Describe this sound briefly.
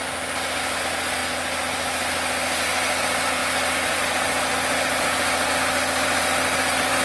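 John Deere 3650 tractor's six-cylinder diesel engine running steadily under heavy load while pulling a cultivator through clay soil, growing gradually louder as the tractor comes closer.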